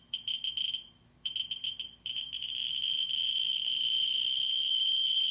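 Ludlum Model 3 survey meter's audio speaker, fed by a Model 44-9 pancake Geiger probe over uranium ore, clicking so fast that the clicks run together into stuttering bursts of a high tone. About two seconds in, the bursts merge into one steady, louder tone as the probe nears the torbernite specimen: a very high count rate.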